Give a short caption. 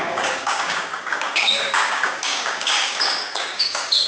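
Table tennis ball clicking back and forth off bats and the table through several doubles rallies, short sharp ticks at a quick, uneven pace with brief gaps between points.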